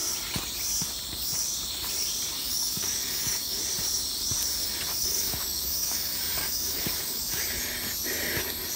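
Footsteps on dry leaf litter along a jungle trail, soft and regular, under a steady chorus of insects pulsing in a high register; a thin high insect whine joins about halfway through.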